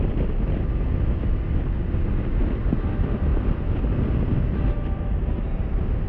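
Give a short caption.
Steady wind rush over the microphone of a motorcycle cruising at highway speed, with its engine and tyres running underneath.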